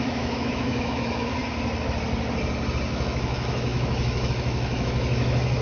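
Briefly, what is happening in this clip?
Bus engine running steadily, heard from inside the cabin as a low hum with road noise.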